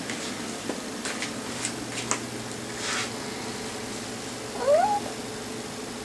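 Calico kitten giving one short meow that rises in pitch, about four and a half seconds in. A few faint clicks and a brief rustle come before it.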